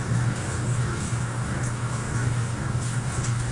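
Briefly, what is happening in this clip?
Steady low hum over an even hiss, with faint light ticks of trading cards being handled.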